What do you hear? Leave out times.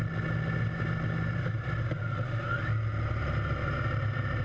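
Triumph Thunderbird Storm's parallel-twin engine running steadily at cruising speed, its pitch holding nearly even.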